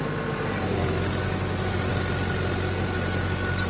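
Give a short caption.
Mahindra 555 DI Power Plus tractor's diesel engine running steadily under load while working a rotavator, heard close from the driver's seat.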